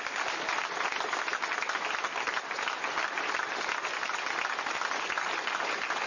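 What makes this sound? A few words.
applause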